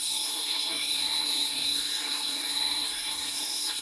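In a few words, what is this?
disc sander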